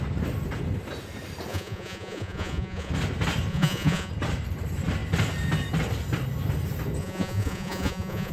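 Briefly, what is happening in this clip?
Amtrak passenger coaches rolling past at speed, their wheels clicking over rail joints, with wind buffeting the microphone.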